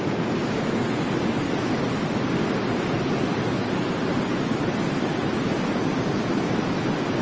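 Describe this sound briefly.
Waterfall: water falling and rushing in a steady, even wash of noise that does not change.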